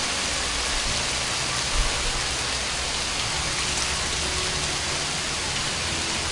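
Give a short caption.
Sleet falling steadily: an even, dense hiss of ice pellets and rain landing on concrete and dead leaves, with an uneven low rumble underneath for much of the time.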